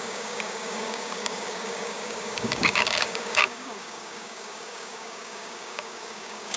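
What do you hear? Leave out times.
A mass of honeybees buzzing in a steady hum, many fanning their wings to spread their scent over a newly moved comb frame.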